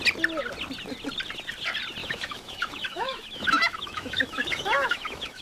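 A large flock of young chickens clucking and peeping all at once: a dense chatter of many short high peeps over lower, drawn-out calls.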